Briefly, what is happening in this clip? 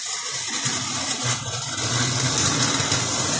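Lionel O-27 model train running on three-rail track.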